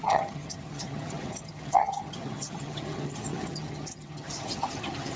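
Labrador retriever giving two short barks, about a second and a half apart.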